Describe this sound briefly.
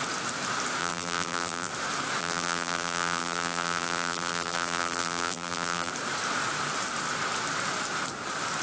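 Heavy rain falling steadily on leafy plants and trees, a constant hiss of drops hitting leaves.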